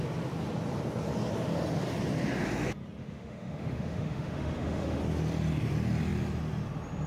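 Coach bus driving past close by on a wet road, its engine and tyre hiss swelling as it passes, then cut off abruptly about two and a half seconds in. After that, motorcycles and cars pass with more traffic noise building up as another bus approaches.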